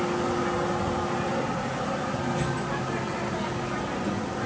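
Steady rushing air noise from a blower, with a hum that fades about one and a half seconds in, over the hubbub of a busy room.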